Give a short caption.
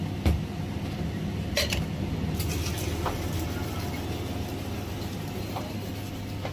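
Steady low hum of shop machinery.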